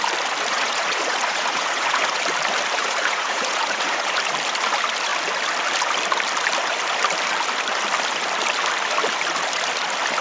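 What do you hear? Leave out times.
Small stream flowing steadily through a rocky channel, a constant even rush of water.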